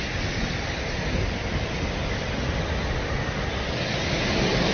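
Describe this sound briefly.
Waterfall cascading down a rock face.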